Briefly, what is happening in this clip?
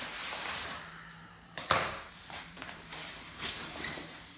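Metal-framed folding camping table being pulled out of its fabric carrying bag and unfolded: bag rustling and metal legs clattering.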